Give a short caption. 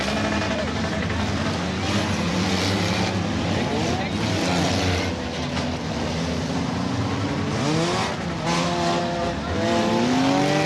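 Many demolition-derby cars' engines revving together, pitches rising and falling over one another as the cars push and ram.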